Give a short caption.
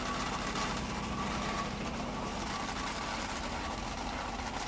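Aultman-Taylor gas tractor engine running steadily.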